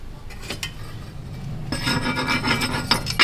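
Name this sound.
frying pan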